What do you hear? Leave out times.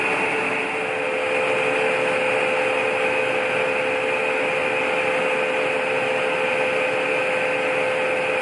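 Drive machinery of a 2014 Doppelmayr/Garaventa aerial tramway running in its station machine room: a loud, steady mechanical whir with a steady whine.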